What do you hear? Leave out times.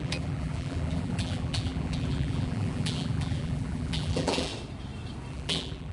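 Street-food stall ambience: a steady low rumble of passing traffic.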